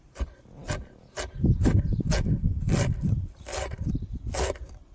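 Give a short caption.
Cleaver chopping ginger into small cubes on a wooden end-grain cutting board.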